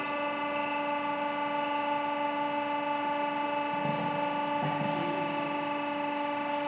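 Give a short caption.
Automatic tilting permanent-mould casting machine running a dry cycle without metal. It gives off a steady pitched hum from its drive.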